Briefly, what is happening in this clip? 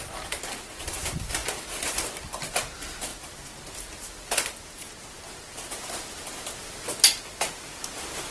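Irregular clicks and metal knocks from a wrench working the cover bolts on a Honda ANF125 Innova engine's centrifugal-filter cover, over a steady background hiss.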